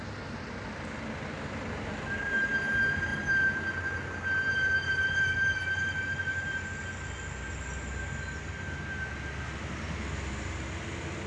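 A coach's horn sounds one long, steady high note for about seven seconds while the bus's diesel engine runs through the bend. A steady engine and road noise continues after the horn stops.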